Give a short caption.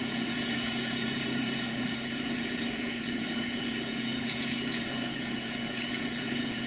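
Class 060-DA (LDE2100) diesel-electric locomotive's Sulzer engine idling: a steady, even hum that neither rises nor falls.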